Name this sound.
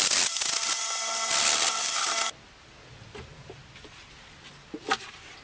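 hand sanding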